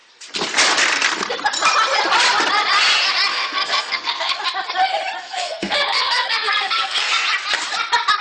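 Loud, sustained laughter that cuts off suddenly near the end.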